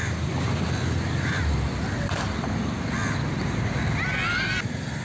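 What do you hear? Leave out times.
Birds calling repeatedly in short, bending calls.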